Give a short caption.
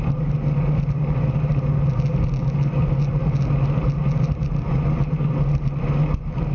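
Steady wind and road rumble from riding a road bike at speed, picked up by a bike-mounted camera as a continuous low hum, with a few faint clicks.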